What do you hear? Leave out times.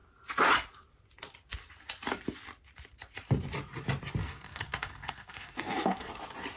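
A package being torn open by hand: packaging crinkling and tearing in irregular rustles.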